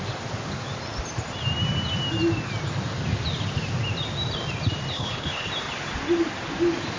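Owl hooting in short low hoots, one about two and a half seconds in and two close together near the end. Small birds whistle and chirp at a much higher pitch in between, over a steady low rumble.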